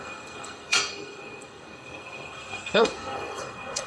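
A single sharp metallic click with a brief ring about a second in, as an aircraft engine sensor's electrical connector is handled and fitted by hand against the metal fitting.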